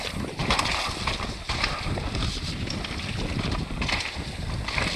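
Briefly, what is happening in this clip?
Wind buffeting the microphone of a bike-mounted camera as a mountain bike descends a dirt trail at speed, with tyre rumble over the ground and frequent sharp clicks and knocks from the bike.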